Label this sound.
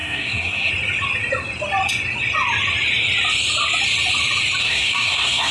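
waterfall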